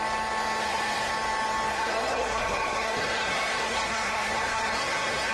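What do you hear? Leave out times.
Steady electrical hum made of several constant tones over a faint hiss.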